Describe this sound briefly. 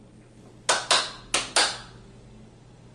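Hand claps beating out the Colombian pasillo rhythm.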